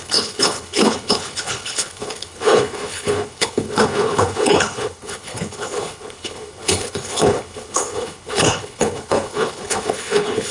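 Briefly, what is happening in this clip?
A fork beating flour and eggs in a bowl.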